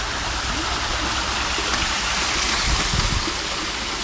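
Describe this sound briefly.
Steady rush of water running in a roadside channel.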